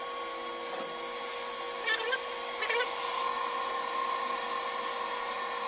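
CNC lathe turning a metal part: the spindle and drives run with a steady whine and hiss, broken by two short squeals about two and three seconds in as the tool cuts.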